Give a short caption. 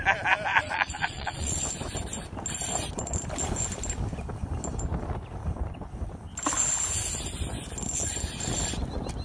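Wind rumbling and handling noise on a phone microphone.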